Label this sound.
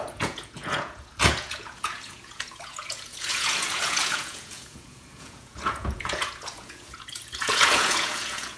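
sponge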